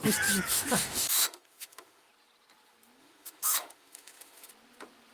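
A small brush scrubbing wet flagstone in quick, even strokes, about four or five a second, with a voice over it. The scrubbing cuts off abruptly about a second in. After that there are only faint sounds and a single sharp knock.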